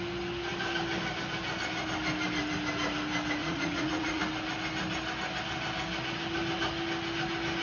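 A steady mechanical hum with a single constant tone that wavers only slightly in pitch, over a low even background hiss.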